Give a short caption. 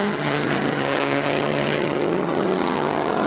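Drag-racing cars running at full throttle, their engines repeatedly climbing in pitch and dropping back at gear changes.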